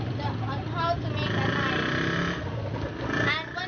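Women talking in conversation, over a steady low hum.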